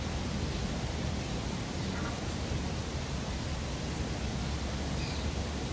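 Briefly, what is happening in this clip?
Steady outdoor background noise with a low rumble, and a few faint high chirps now and then.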